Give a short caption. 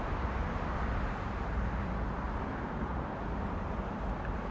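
Steady rushing outdoor noise with a strong, uneven low rumble and no distinct events.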